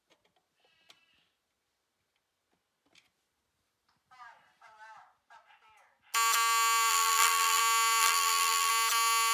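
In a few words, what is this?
fire alarm horn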